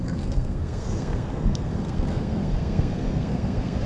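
Steady rushing noise of wind buffeting the microphone together with flowing river water, with a few faint clicks of footsteps on loose stones.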